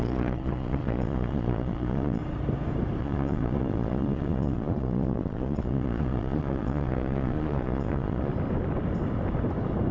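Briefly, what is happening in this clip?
Motorcycle riding along a dirt lane: the engine runs steadily under dense wind and road noise on the rider-mounted camera.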